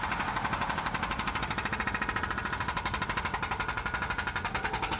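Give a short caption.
Hydraulic hammer on a Caterpillar backhoe loader's boom pounding old concrete in rapid, continuous blows over the machine's running diesel engine.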